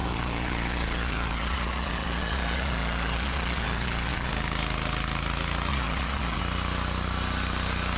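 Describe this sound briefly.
Toro Grandstand Multiforce stand-on unit's engine running steadily, its front snow blower attachment working through heavy, wet snow.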